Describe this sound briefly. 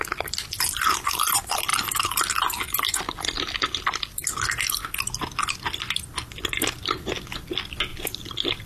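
Close-miked chewing of raw seafood sashimi: wet mouth sounds with many quick, irregular clicks and smacks, a few of them louder.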